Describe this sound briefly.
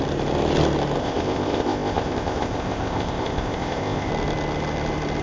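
Motorbike engine running at a steady cruising speed along a paved road, with road and wind noise.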